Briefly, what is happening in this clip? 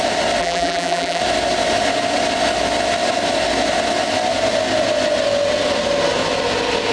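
CNC lathe turning a steel axle under coolant.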